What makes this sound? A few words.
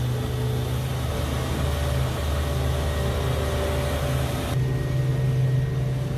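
outboard motor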